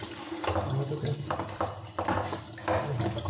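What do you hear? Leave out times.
Water from a tap running into a bathroom sink as the plastic media baskets and filter sponges of a Fluval 306 canister filter are rinsed and scrubbed under it, with scattered knocks and clatter of plastic handled in the basin.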